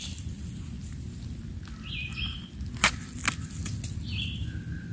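Woodland ambience: a bird calling with short chirps every couple of seconds and a brief steady whistle near the end, over a low steady rumble. Two sharp clicks about three seconds in.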